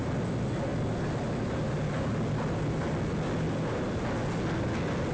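Overhead bridge crane travelling with a steel plate hung from plate clamps: loud, steady mechanical running of its drive and wheels, with no distinct knocks.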